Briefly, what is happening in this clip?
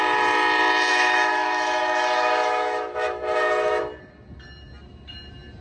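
Train horn sounded as a salute.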